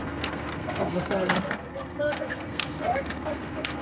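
King scallop shells clacking against one another as they are picked one by one from a pile on a boat deck and dropped into a plastic bucket, a quick run of sharp clicks. Voices talk in the background over a steady low engine hum.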